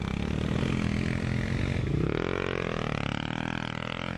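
Small mini bike engine running steadily, then revving up about two seconds in. Its pitch climbs and then rises and falls unevenly as the bike pulls away along the dirt trail.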